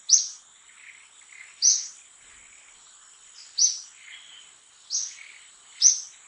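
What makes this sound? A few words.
bird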